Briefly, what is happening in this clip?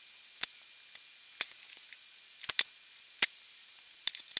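Small clicks and taps of hand tools and metal cable fittings being handled while a welding cable's connector is fitted.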